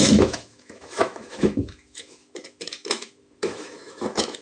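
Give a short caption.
Cardboard box being opened: a utility knife slitting the packing tape, with scrapes and knocks of the cardboard and its flaps being handled.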